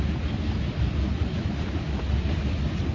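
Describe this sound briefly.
Freight train cars rolling past with a steady low rumble, mixed with wind buffeting the microphone.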